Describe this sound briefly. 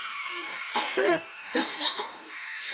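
A man laughing hard in several bursts of quick, breathy chuckles, at times breaking into rapid runs of pulses.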